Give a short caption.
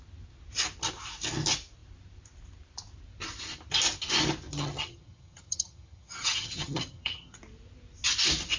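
Chopped onion dropped onto raw chicken legs in a pan: faint, irregular rustles and light clicks, a dozen or so short scrapes.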